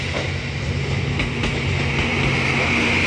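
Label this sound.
train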